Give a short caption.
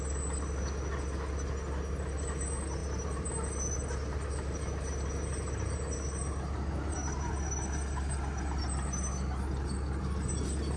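Komatsu crawler bulldozer's diesel engine running steadily under load as its blade pushes gravel: a constant low drone.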